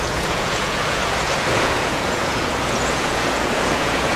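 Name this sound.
ocean waves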